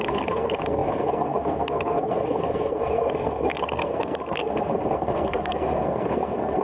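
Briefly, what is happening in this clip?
A vehicle engine running steadily.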